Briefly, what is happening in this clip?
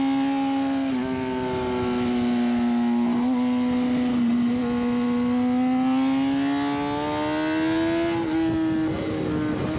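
Kawasaki ZX-10R inline-four engine heard from onboard while lapping a racetrack. Its pitch climbs and falls through the corners, with sudden jumps at each gear change.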